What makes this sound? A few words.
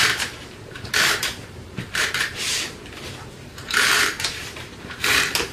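tape runner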